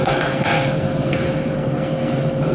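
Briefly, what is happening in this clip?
A spoon clinking and scraping against a glass mixing bowl while stirring a thick ricotta and coconut mixture: a few scattered taps, a quieter stretch.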